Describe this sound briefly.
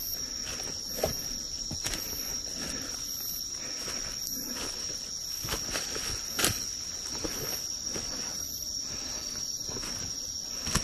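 Night insects singing in woodland: one insect's continuous high trill, with another's shorter, higher chirps repeating at an even beat. Footsteps on the forest floor run underneath, with a few sharper snaps.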